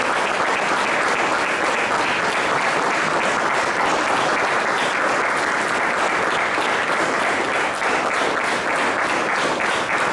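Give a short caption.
Audience applauding, steady and sustained, starting abruptly right after the speech ends.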